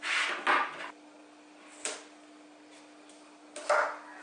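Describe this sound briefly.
Hands handling a small knife and blue painter's tape on a cutting mat: a few sharp clicks and knocks.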